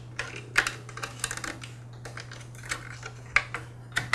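Light, irregular plastic clicks and taps as a trigger actuator and its spring are pushed into a cordless string trimmer's plastic handle housing, with the loudest click about three and a half seconds in.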